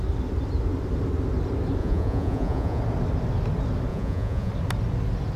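Airbus A320-214's CFM56-5B turbofan engines at takeoff and climb power, a steady low rumble from the airliner climbing away. A single sharp click sounds near the end.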